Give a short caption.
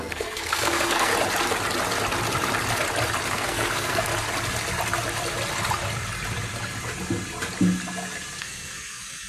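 Lecico Atlas close-coupled toilet flushing: a sudden rush of water into the bowl.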